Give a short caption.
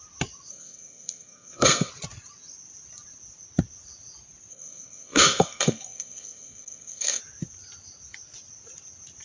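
Axe chopping into a freshly cut log.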